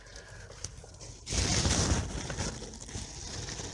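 Rustling and rubbing close to the microphone as the camera is handled and moved about, suddenly loud about one and a half seconds in, with small clicks and knocks mixed in.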